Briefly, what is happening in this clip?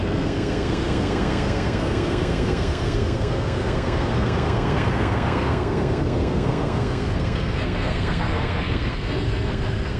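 Go-kart engine running at speed, its pitch rising and falling through the corners, under a steady rush of wind over the microphone.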